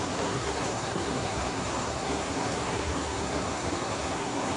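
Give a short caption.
Steady rush of a shallow rocky stream flowing over stones.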